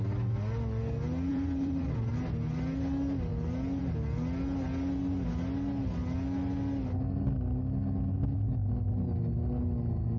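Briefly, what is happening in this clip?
Snowmobile engine working hard in deep powder, its pitch rising and falling continually as the throttle is opened and eased. It is loud throughout.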